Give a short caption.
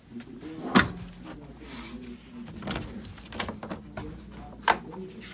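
Sharp knocks and clicks from a door being handled and walked through.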